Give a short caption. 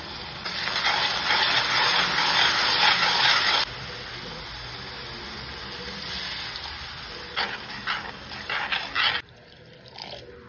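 Food frying in oil in a metal wok, with a steady sizzle as chopped garlic, ginger and vegetables cook. A metal spoon clinks and scrapes against the wok in quick runs of knocks.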